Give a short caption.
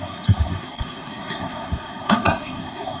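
Computer mouse clicks.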